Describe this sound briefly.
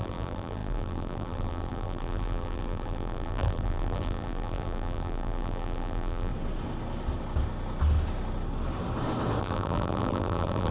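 Mercedes-Benz Citaro C2 city bus with Voith automatic gearbox running.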